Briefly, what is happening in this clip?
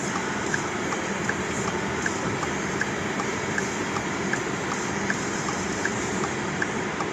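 Steady rushing cabin noise inside a car idling at a stop, its engine and heater blower running.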